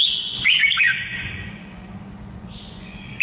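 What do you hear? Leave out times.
Red-whiskered bulbul singing.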